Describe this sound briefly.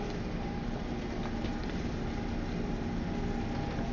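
Chairlift bottom-terminal machinery running, with the bullwheel turning and the loading conveyor carpet moving: a steady mechanical hum with an occasional sharp click, growing gradually louder.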